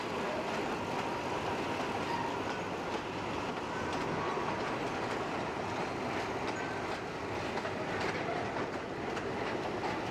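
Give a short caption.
Container flatcars of a long freight train rolling past at low speed, wheels clicking over the rail joints with a steady rumble and some faint wheel squeal.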